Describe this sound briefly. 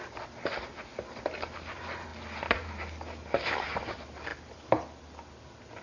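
Soft pretzel dough being kneaded by hand in a mixing bowl: squishing, scraping and slapping of the dough, with scattered knocks of hand and dough against the bowl.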